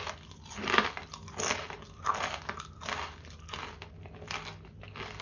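A veiled chameleon chewing a grasshopper: a run of crunches, about three every two seconds, fading a little.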